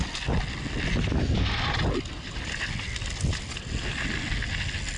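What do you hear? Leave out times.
Mountain bike descending a dirt downhill trail, heard from a ride-along camera: a steady rush of wind on the microphone over the rumble and rattle of the tyres and bike on the rough ground.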